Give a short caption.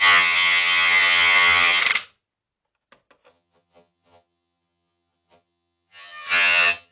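Cordless drill driving screws into a plywood block.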